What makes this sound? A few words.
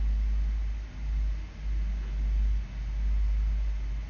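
computer mouse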